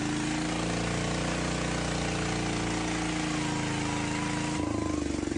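Kubota RT110 single-cylinder diesel engine, upgraded to 155, running hard while held back by a rope pulled against its pulley, with its pitch wavering slightly. A thin squeal rises about three and a half seconds in and stops a second later.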